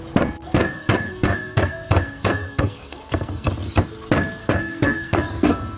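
Wooden pestle pounding in a wooden mortar: steady, evenly spaced thuds, about three a second.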